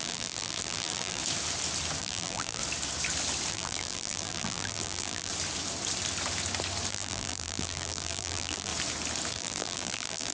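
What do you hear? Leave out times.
Wet snow coming down with meltwater dripping, a steady pattering hiss full of small close-by drop ticks.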